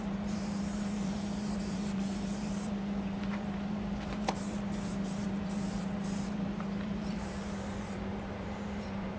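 Aerosol spray paint can hissing in bursts as white paint is laid onto the side of a steel freight car: long sprays at first, a run of short quick bursts in the middle, then a long spray again later. A steady low hum runs underneath, with a single brief click about four seconds in.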